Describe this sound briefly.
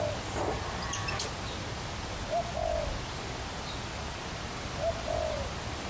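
A bird cooing.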